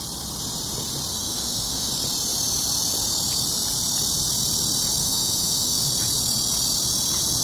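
Steady high-pitched insect chorus, an even shrill hiss without breaks, over a low rumble.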